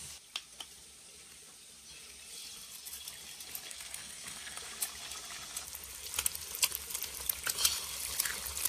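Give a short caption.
Yellow beans sizzling as they fry in a black iron pan: a steady hiss.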